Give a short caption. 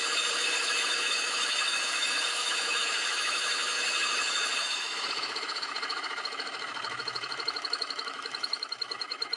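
A hand file scraping the edge of a crash cymbal spinning on a lathe, which sets the cymbal ringing in many steady metallic tones.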